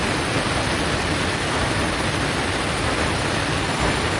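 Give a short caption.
Angle grinder with a thin cutting disc running under load, cutting straight through a floor tile: a steady, loud grinding hiss with no let-up.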